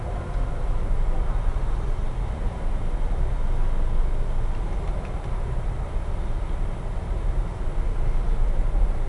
Ascolto il tuo cuore, città, I listen to your heart, city. Several chapters **SCROLL DOWN FOR ALL RECORDINGS** - Round Noon bells on Sunday from terrace in the time of COVID19, Soundscape
"Round Noon bells on Sunday from terrace in the time of COVID19" Soundscape
Chapter XXXIV of Ascolto il tuo cuore, città, I listen to your heart, city.
Sunday April 5th 2020. Fixed position on an internal terrace at San Salvario district Turin, twenty six days after emergency disposition due to the epidemic of COVID19.
Start at 11:52 a.m. end at 00:22 p.m. duration of recording 29’23”.